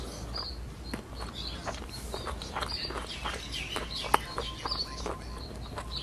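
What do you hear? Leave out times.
A thin plastic bag around a summer roll being handled, giving soft crinkles and many short clicks, with faint high chirps now and then.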